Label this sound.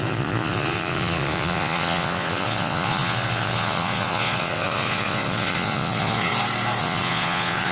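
boat engine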